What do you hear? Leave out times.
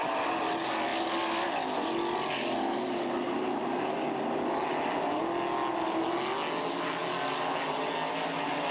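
Several sprint cars' V8 engines racing around a dirt oval, running at full throttle, with several engine notes overlapping and rising and falling in pitch as the cars pass and go through the turns.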